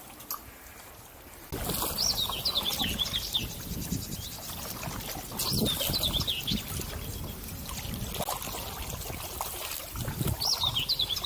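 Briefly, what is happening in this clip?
Stand-up paddleboard paddles stroking through a slow river, water splashing and trickling off the paddle blades.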